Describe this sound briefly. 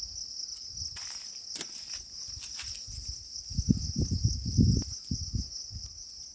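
Steady high-pitched insect chorus.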